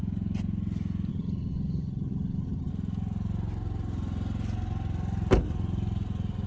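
A nearby engine running steadily with an even, fast low pulse. A single thump about five and a half seconds in, as a car door is shut.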